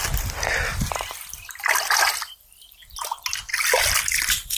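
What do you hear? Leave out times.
Hands sloshing and groping through shallow muddy water, splashing and squelching in short irregular bursts with brief pauses between them.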